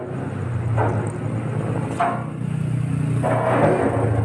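Steady low engine rumble of street traffic, with a few brief fainter sounds over it.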